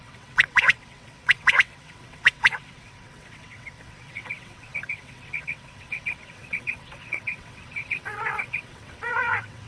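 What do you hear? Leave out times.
Quail calling repeatedly.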